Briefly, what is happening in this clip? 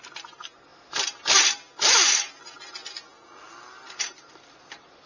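Compact cordless impact wrench with a 19 mm short socket working the front brake caliper bracket bolts loose. There are four short bursts.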